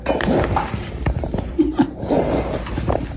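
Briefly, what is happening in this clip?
Chopped potatoes and vegetables being mixed in a stainless steel bowl: irregular wet squishing with soft clicks.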